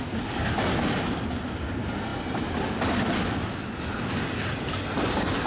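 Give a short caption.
A long freight train of double-stack container cars rolls past close by.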